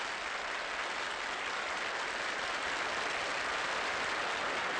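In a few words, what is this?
applause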